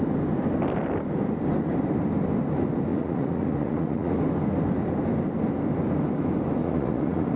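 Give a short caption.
Steady cabin noise of a Boeing 737-800 in flight, heard from a window seat: the CFM56-7B turbofan engines and the airflow over the fuselage make an even, low rush that holds the same level throughout.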